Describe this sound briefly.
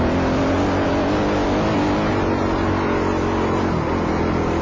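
Dirt bike engine, heard from the rider's helmet camera, pulling up a trail with its pitch rising and falling as the throttle changes.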